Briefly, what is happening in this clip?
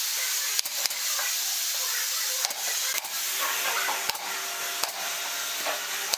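Pneumatic brad nailer firing into pine boards: sharp snaps, mostly one at a time, with a few quick runs of several shots. A steady hiss sits under it.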